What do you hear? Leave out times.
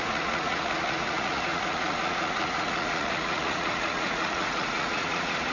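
Marine main diesel engine running steadily, a loud, even machine drone with no change in speed.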